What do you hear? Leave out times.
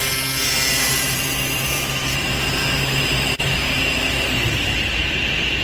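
PADE CNC woodworking machine running with a steady motor hum.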